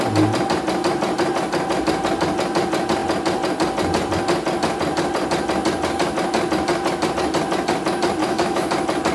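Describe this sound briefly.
CNY single-needle computerized embroidery machine stitching a design, its needle bar clattering in a fast, even rhythm over a motor whine.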